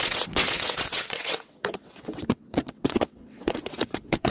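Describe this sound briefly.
Phone being handled close to its microphone.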